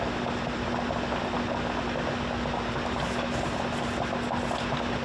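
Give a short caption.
Hogfish fillets frying in a pan, a steady sizzle of many small crackling pops over a hiss, with a steady low hum underneath.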